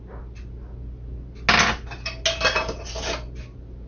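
A measuring spoon against a small jar of salt: a sharp scrape a little under two seconds in, then about a second of clinks and rattles with a brief ring.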